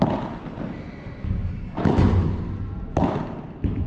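Padel rally: four sharp knocks of the ball being hit and bouncing, spaced unevenly over about four seconds, each leaving a short echo.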